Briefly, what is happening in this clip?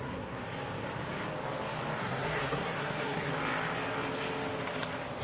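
A pack of dirt-track modified race cars running at speed around a dirt oval, several engines overlapping and rising and falling in pitch as the cars pass.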